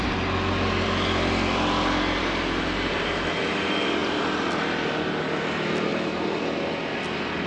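Car driving, with steady engine and road noise.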